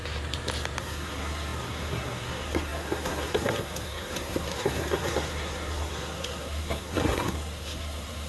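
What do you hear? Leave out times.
Worx Landroid M robotic mower running with a steady low hum, with scattered clicks and crackles over it.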